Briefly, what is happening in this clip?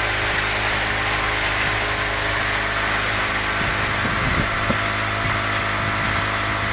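Yamaha 40 hp outboard motor running steadily at cruising speed, pushing the speedboat along, with wind and water rushing past.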